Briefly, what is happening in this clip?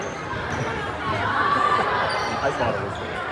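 A volleyball being hit during a rally.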